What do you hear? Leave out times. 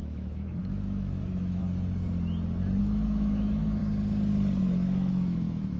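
Ferrari 458 Italia's naturally aspirated V8 being revved while stationary: the engine note swells up and down again and again.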